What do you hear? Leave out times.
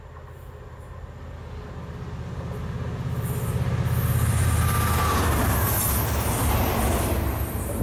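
A convoy of diesel locomotives led by Class 67s, with their two-stroke V12 engines, passing at speed.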